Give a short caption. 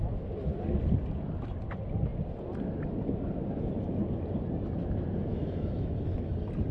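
Wind buffeting the microphone on an open boat at sea, a steady low rumble with the wash of the water, broken by a few brief sharp clicks.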